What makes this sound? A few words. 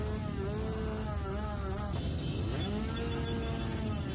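motorcycle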